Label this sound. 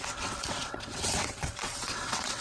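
banknotes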